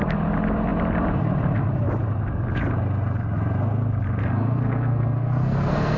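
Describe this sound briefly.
Yamaha snowmobile engine running under way, its pitch drifting up and down a little with the throttle.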